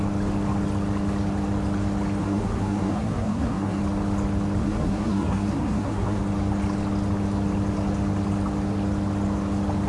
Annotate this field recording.
electric current station hum close to the little creek Tiefenbach, which gave this village its name.